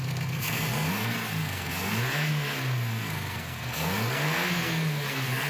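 Opel GT four-cylinder engine, fuel-injected by a Holley Sniper EFI whose ECU controls the ignition timing, blipped from idle several times, its pitch rising and falling with each rev before settling back toward idle. It picks up cleanly, which the owner judges as sounding pretty good with good acceleration.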